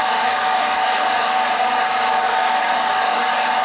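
Electric fan running steadily: an even rushing noise with a constant mid-pitched hum.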